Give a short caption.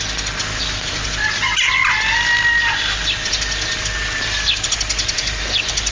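Rural ambience: small birds chirping in short repeated high notes, and a rooster crowing, over a low steady hum.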